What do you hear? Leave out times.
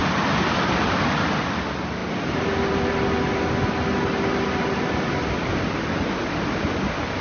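Large waterfall, the Chaudière Falls, rushing in heavy flow.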